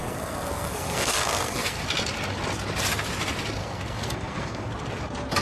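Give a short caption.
A bicycle riding past.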